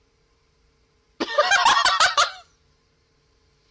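A woman's short, loud burst of laughter: five or six quick pulses over about a second, starting about one and a half seconds in.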